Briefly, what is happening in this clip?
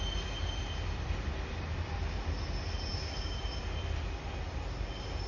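Freight train of intermodal container and swap-body wagons rolling slowly past: a steady low rumble of wheels on rail, with thin, faint high-pitched wheel squeals coming and going.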